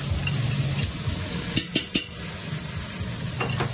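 Sliced onions and garlic frying in hot olive oil in a large stainless steel stockpot, a steady sizzle. A few sharp clicks come about two seconds in and again near the end.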